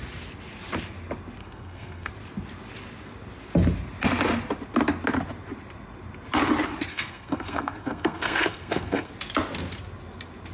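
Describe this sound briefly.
Irregular knocks, clicks and scrapes of hands working on a Lexus RX450h front air strut: the rubber dust boot being cut and pulled away and its metal clamp bands taken off.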